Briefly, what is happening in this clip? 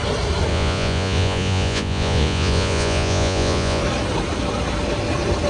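Steady low rumble inside a Boeing 737 cockpit with the engines running, with a few light clicks.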